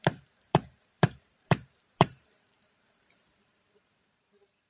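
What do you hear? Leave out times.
Wooden knocks of a split piece of firewood used as a mallet, driving a forked wooden stake into the ground.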